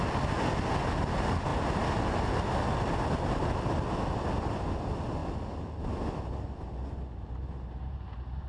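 Wind buffeting a hood-mounted camera, with tyre and engine noise, as a drag car coasts down after a quarter-mile pass. The rush fades from about five and a half seconds in as the car slows, leaving a low engine drone that rises slightly near the end.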